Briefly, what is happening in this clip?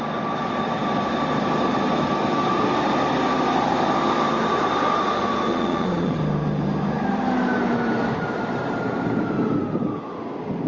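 East Midlands Trains Class 158 diesel multiple unit running past along the platform, its underfloor diesel engines rumbling under a steady high whine.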